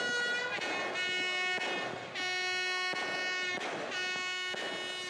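Handheld ship's horn blown in a series of long, loud blasts, about five in a row with short breaks, the pitch dropping after the first. The last blast cuts off suddenly near the end.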